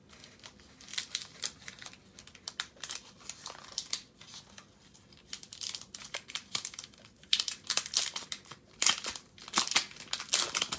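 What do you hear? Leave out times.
Foil wrapper of a Pokémon trading-card booster pack being torn open and crinkled.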